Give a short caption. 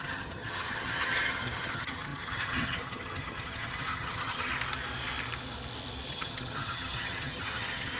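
Model tram running along the track: its small electric motor whirring and its wheels rattling and clicking on the rails, growing louder and softer as it moves along the layout.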